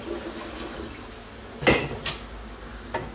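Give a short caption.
Kitchen pots, pans and utensils clinking and clattering.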